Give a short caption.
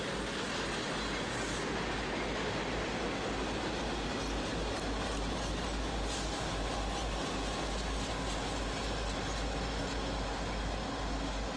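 A loaded tank-car freight train rolling past, its wheels clicking and rumbling over the rails with some wheel squeal.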